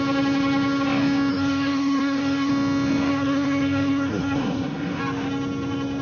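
Mini CNC router's spindle motor running with a steady whine as its engraving bit mills traces into a copper-clad printed circuit board.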